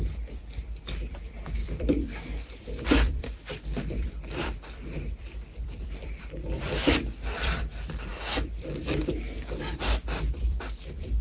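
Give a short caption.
The blunt awl of a Mikov Stovka 100-NH-7A pocket knife is twisted by hand into a block of soft wood. It makes faint scraping and rubbing with scattered clicks, and the blunt point bores slowly.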